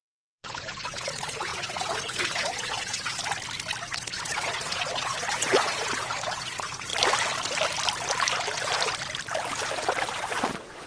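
River water splashing and trickling as a person wades through it, with many small drips and splashes. It starts suddenly about half a second in and drops away near the end.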